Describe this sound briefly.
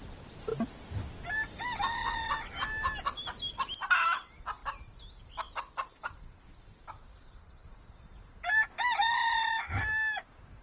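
Oil sizzling and a fire crackling under a pan of frying anchovies.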